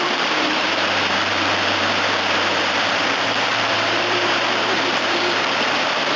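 Whitewater rapids rushing steadily over rock ledges.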